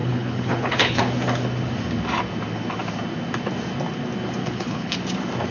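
Paper being handled and pages turned: a few short, scattered rustles and clicks over a faint, steady room hum.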